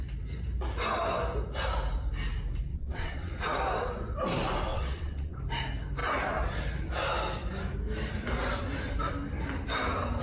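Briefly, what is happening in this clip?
Hard, rhythmic breathing of a man working through kettlebell reps.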